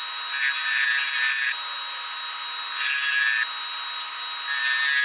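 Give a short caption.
A turning tool cutting a spinning walnut blank on a wood lathe.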